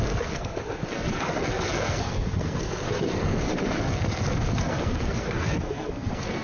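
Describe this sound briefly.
Wind buffeting a camera's built-in microphone in a gusting low rumble, over the steady noise of a river running high.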